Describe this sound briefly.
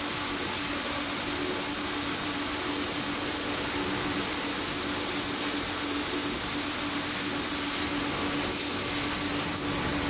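Okamoto ACC-84EX surface grinder running, a steady machine hum while its table travels back and forth under the grinding wheel.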